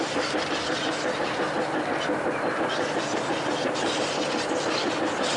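Great Western Railway steam railmotor No. 93 working steadily, its exhaust beating in a fast, even rhythm of about five chuffs a second.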